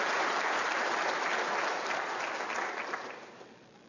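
A large audience applauding in an auditorium, the clapping dying away about three seconds in.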